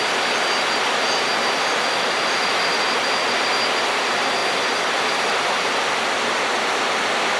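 Steady rushing noise of a freight train of tall cars rolling slowly past at close range, with no clanks or wheel beats. A faint, thin high whine runs under it and fades out about two-thirds of the way through.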